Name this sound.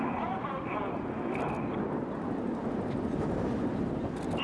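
jet aircraft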